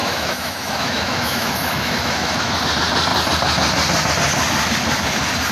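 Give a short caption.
Loaded coal hopper cars rolling past at close range: a steady, continuous noise of steel wheels running on the rails.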